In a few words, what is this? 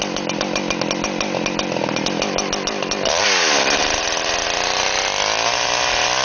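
chainsaw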